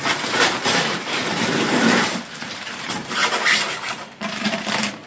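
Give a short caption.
A few light knocks.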